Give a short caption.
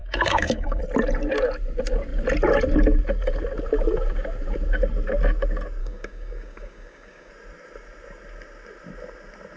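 Water splashing and sloshing with irregular knocks over a heavy low rumble, as someone moves through water while spearfishing.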